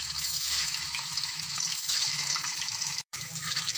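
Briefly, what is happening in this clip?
Food frying in hot oil in a metal wok: a steady sizzle full of small crackles, with a spatula now and then stirring and scraping the pieces against the pan.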